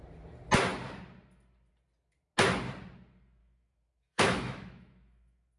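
Three single gunshots from a firearm, fired about 1.8 seconds apart, each followed by about a second of echo off the walls of an indoor range.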